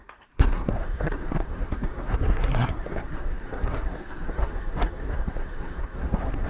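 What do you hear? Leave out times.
Irregular quiet crackles and knocks on the microphone.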